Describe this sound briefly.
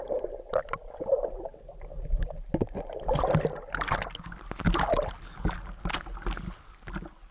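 Water churning and splashing with irregular knocks against the camera, heard from underwater and close up, as a diver grapples with a catch that is fighting back.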